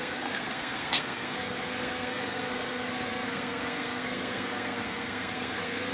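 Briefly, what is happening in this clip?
Hydraulic press brake standing powered up.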